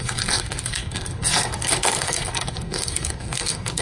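Foil wrapper of a trading-card booster pack being torn open and crinkled as the cards are pulled out, a quick irregular run of crackles and clicks. The loudest crackles come about halfway through.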